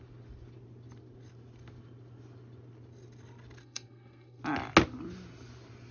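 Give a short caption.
Scissors snipping along the edge of a paper page, trimming off a thin strip.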